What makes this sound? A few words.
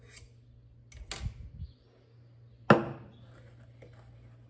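milk pitcher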